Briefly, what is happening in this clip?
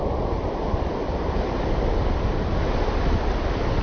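Fast river current rushing over the rocks in a steady wash, with wind rumbling on the microphone.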